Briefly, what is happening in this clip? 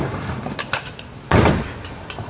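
Stunt scooter clattering on concrete: a string of sharp clacks and slaps from the deck and wheels hitting the ground.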